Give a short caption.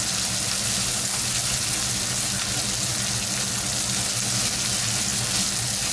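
Hamburger steak patties frying in oil in a hot pan, sizzling steadily, over a low steady hum.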